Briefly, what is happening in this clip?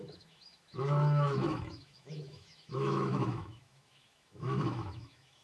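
Male lion roaring.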